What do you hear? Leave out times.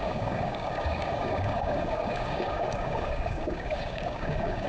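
Muffled gurgling and bubbling of water heard from underwater.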